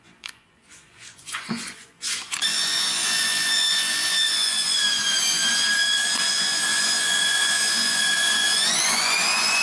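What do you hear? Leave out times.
Power-tool motor whine spinning an angle grinder armature while abrasive paper is held against its copper commutator and shaft.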